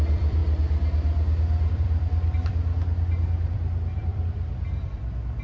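Diesel locomotive of a Trinity Railway Express commuter train pulling out, its engine a deep, pulsing rumble that slowly fades as the train moves away.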